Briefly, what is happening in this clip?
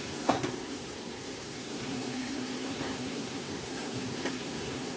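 Marinated chicken pieces sizzling as they fry in a stainless steel roasting pan, with a spatula stirring and scraping against the pan.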